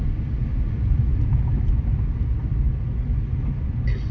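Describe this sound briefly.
Car driving slowly over a rough dirt road, heard from inside the cabin: a steady low rumble of engine and tyres.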